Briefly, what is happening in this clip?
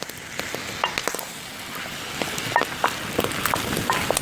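Marinated lamb sizzling in a hot terracotta tagine over a campfire as it is stirred with a wooden spoon, with a soft hiss and frequent sharp, irregular pops and crackles.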